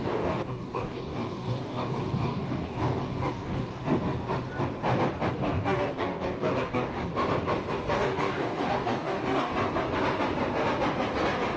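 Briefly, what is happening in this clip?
Steam cog locomotive No. 4 of the Manitou and Pike's Peak Railway, built by Baldwin in 1897, working with hissing steam and exhaust chuffs.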